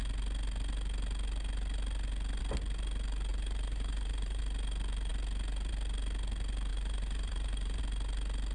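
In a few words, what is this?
car exhaust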